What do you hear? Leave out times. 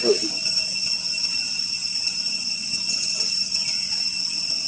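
Insects trilling steadily at a high, even pitch.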